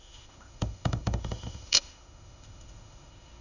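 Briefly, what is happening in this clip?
A few knocks and clicks from a spinning rod and reel being handled in a plastic kayak, over light water sloshing against the hull.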